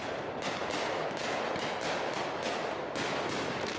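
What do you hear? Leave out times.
Aerial fireworks display: shells bursting one after another with crackle, in dense, nearly continuous stretches broken by short lulls.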